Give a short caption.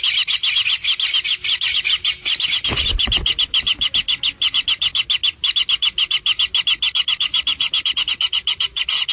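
White-throated kingfisher nestlings begging in their burrow: a rapid, unbroken train of high, rasping calls.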